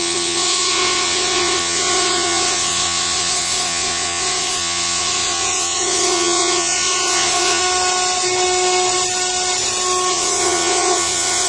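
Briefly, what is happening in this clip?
ELE 1212 CNC router's spindle running at high speed while a V-bit engraves letters into an aluminium panel under coolant: a steady whine of a few stacked pitches that pulse in and out as the tool moves, over a constant high hiss.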